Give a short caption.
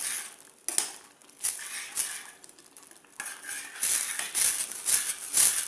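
Metal spoon stirring cooked beans in a stainless-steel saucepan, scraping and clinking against the pan in irregular strokes.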